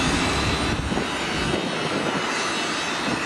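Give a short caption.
X'trapolis electric multiple-unit train pulling away from the platform, with a steady running noise.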